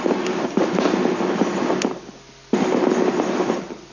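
Chalk writing on a blackboard: faint scratching and tapping strokes in two stretches, broken by a short pause in the middle.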